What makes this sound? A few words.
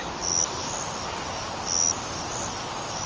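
insect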